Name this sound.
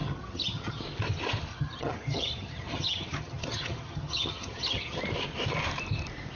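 knocking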